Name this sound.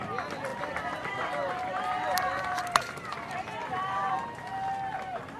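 voices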